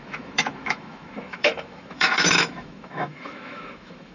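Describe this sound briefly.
Irregular small metallic clicks and taps as a lathe milling slide and its clamps are adjusted by hand to set the grinding angle.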